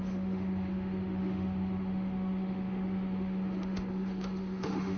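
Steady machine hum with a constant low drone, and a couple of faint clicks in the second half.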